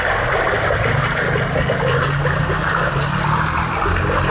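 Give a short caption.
Water steadily trickling and splashing into a small plunge pool, a continuous running-water sound.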